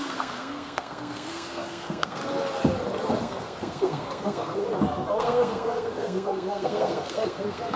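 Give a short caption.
Indistinct voices of spectators and players calling out, echoing in an indoor ice rink, with scattered clacks of sticks and puck on the ice.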